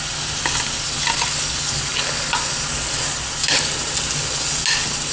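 A wooden spoon knocking and scraping against a stainless steel skillet as floured, browned cube steaks are set back in and pushed into place, a few sharp knocks with two louder ones near the end. A faint sizzle carries on underneath from the still-hot pan.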